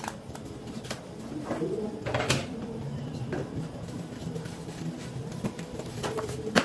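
Plastic-wrapped keyboard and foam packing being handled: scattered rustles and a few sharp knocks, the loudest about two seconds in and another near the end. A faint low cooing runs underneath.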